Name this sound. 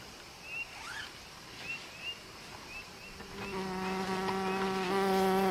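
insect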